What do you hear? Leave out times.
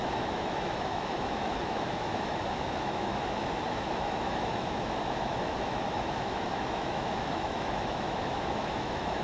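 Steady rush of river water pouring through a spillway, an even roar that stays at one level.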